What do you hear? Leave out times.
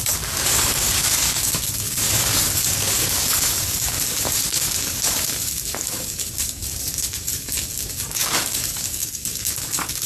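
Dry brush and leaves crunching and rustling as they are raked with a stick onto a burning brush pile, with the pile crackling as it burns. Many irregular sharp snaps.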